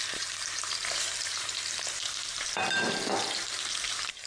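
Meaty beef bones sizzling as they sear in hot vegetable oil in a stainless steel stock pot, the first browning stage of a jus. There is a brief louder burst about two and a half seconds in, and the sizzle cuts off abruptly near the end.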